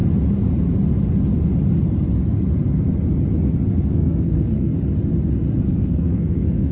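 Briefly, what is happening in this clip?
Inside the cabin of a Boeing 767-400ER at takeoff thrust: a steady, loud low roar from its GE CF6-80C2 turbofans with runway rumble, through the takeoff roll and lift-off.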